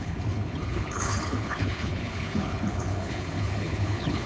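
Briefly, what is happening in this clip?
Bombardier Flexity Swift tram approaching and pulling into the stop, its running noise growing louder.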